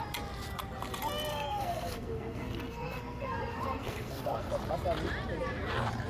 Hamburg, Deutschland - Children playing in the park
Grasbrookpark at 12AM. Children playing in a park, with the parents.
Hamburg, Germany, 19 April 2019, 12:00